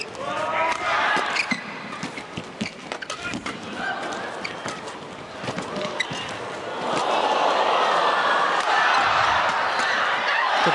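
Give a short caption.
Badminton rally: rackets striking the shuttlecock again and again in sharp cracks, mixed with players' footwork on the court.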